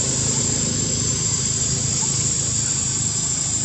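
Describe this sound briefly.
Steady high-pitched insect drone over a low, steady rumble.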